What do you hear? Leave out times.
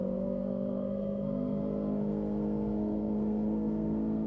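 Kawasaki Ninja 400 parallel-twin engine running under way on a canyon road.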